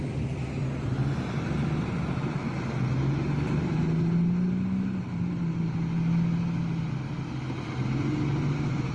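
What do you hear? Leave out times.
Diesel engines of heavy mining machines, a large haul truck and a crawler bulldozer, running continuously. The engine note rises and falls several times as they work.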